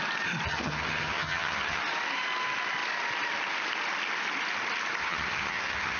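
Theatre audience applauding steadily in response to the speaker's remark.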